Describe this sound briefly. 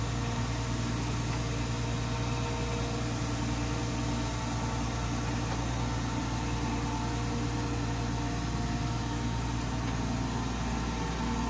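Darbert DB400X1500 hydraulic surface grinder running under power: a steady machine hum with a strong low drone and several steady higher tones.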